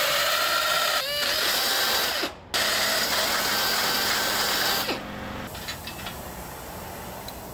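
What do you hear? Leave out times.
Shop power-tool work cut together: a pneumatic cut-off tool whines, its pitch sagging and recovering as it cuts steel.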